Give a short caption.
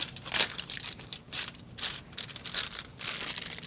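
Aluminium foil crinkling and rustling in irregular clusters of crackles as hair-colouring foils are handled and folded around sections of hair.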